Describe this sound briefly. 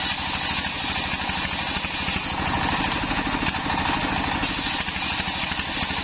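A belt-driven homemade table circular saw, powered by a single-cylinder diesel engine running steadily, ripping waru (sea hibiscus) timber; the blade's high cutting whine comes and goes several times as boards are pushed through.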